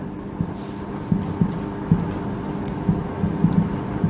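Marker pen writing on a whiteboard: faint, short strokes of the tip on the board, starting about a second in and coming every fraction of a second.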